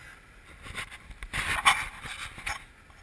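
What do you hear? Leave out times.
Jeep Wrangler engine running at a low crawl as the tyres and underside scrape and knock against sandstone ledges.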